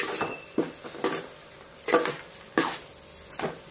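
A spatula scraping and knocking against the inside of a large aluminium pot, in repeated strokes about twice a second, as it stirs spice powder into fried vegetables and egg.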